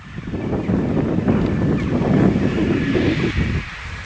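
Wind buffeting the microphone: a low, noisy rumble that starts just after the opening and dies down near the end.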